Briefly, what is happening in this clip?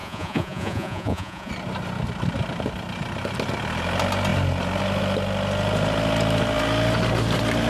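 Suzuki Samurai's 1.9 ALH TDI four-cylinder turbo-diesel crawling over rocks at low revs.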